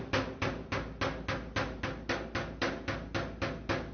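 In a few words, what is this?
parrot beak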